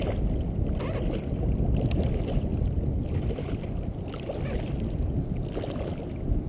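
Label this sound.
swim fins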